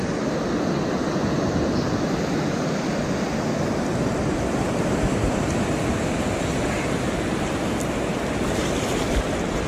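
Steady rush of ocean surf washing in, with wind buffeting the microphone.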